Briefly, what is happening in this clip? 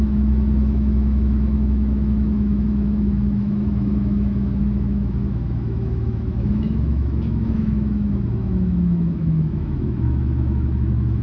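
Orion VII city bus heard from inside while riding: a steady engine and drivetrain drone over a low road rumble.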